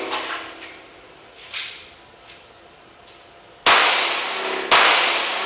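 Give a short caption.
Pistol shots echoing in an indoor range.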